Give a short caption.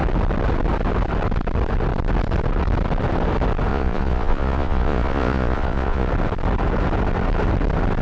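Motorbike ride: the bike's engine and tyres running steadily at road speed, with wind rushing over the handlebar-mounted camera's microphone, loud and unbroken.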